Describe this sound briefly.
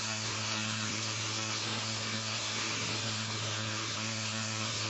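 Steady drone of a sightseeing aircraft's engine in flight.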